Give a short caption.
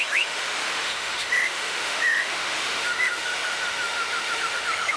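White-rumped shama singing varied phrases of clear whistles and fast repeated notes.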